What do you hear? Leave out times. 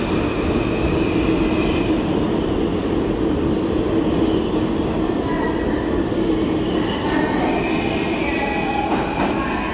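R160 subway train running along the platform, its steel wheels squealing on the rails in high tones that come and go over a steady rumble.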